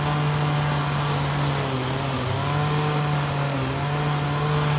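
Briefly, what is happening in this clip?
Power tool spinning a crimped wire wheel brush against a rusty steel knife blade, stripping the rust. The motor runs with a steady whine over a hiss of wire scrubbing metal, and its pitch sags briefly several times as the wheel is pressed onto the blade.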